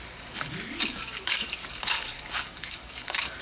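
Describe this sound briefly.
Knife blade scraping raw chicken thigh meat off the bone on a plastic cutting board: faint, irregular clicks and taps.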